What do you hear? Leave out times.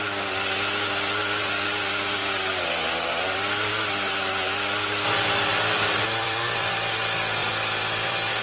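Chainsaw in a mini mill running at high revs, ripping lengthwise through a log.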